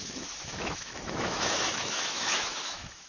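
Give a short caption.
Wind noise on the microphone while skiing down a groomed run, mixed with skis scraping over packed snow.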